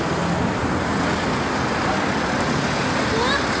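Steady hum of road traffic in the street, even and unbroken.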